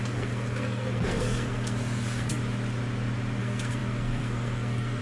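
A steady low hum, with one sharp click about a second in and a few faint taps.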